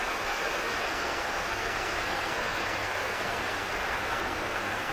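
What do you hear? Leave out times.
Small waterfall: stream water pouring over a low rock ledge, a steady rushing splash with no pauses or changes.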